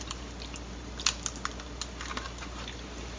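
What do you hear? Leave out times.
Soy milk glugging out of a paper carton as it is poured into a pot of broth.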